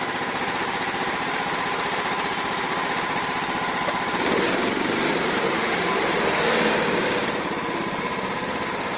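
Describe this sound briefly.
Gasoline engine of a Wood-Mizer LT15 band sawmill running steadily.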